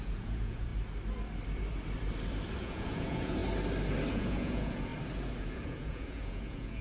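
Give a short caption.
Motor vehicles passing on a nearby road.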